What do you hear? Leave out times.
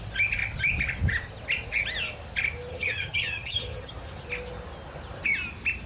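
Curve-billed thrasher singing.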